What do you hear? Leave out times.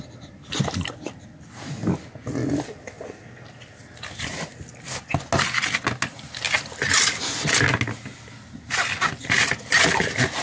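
A dog at close range sniffing, licking and chewing, with irregular clicks and knocks.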